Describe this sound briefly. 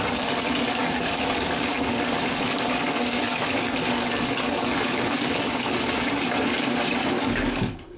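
Water from a bathtub faucet running steadily into a 5-gallon plastic bucket, filling it for a hand wash of laundry.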